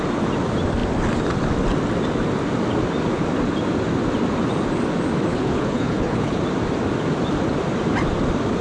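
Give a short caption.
Steady rushing of river water flowing past.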